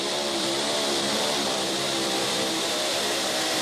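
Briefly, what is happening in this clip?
Supercharged V8 of a two-wheel-drive pulling truck at full throttle, dragging a pulling sled.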